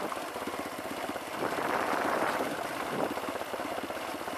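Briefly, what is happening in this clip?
Dirt bike engine running as the bike rides along a paved road, mixed with wind rushing over the onboard microphone.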